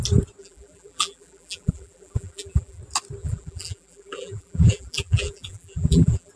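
Close-miked eating sounds: chewing a mouthful of rice and chicken curry, with irregular wet mouth clicks and soft thuds, and fingers mixing rice on a steel plate.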